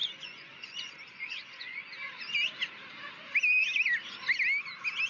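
King penguin chicks in a colony calling: many high, wavering whistles overlapping one another without a break, with the loudest calls about three and a half to four and a half seconds in.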